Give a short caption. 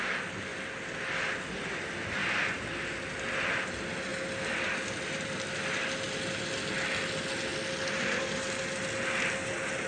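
Corn puff extrusion line running.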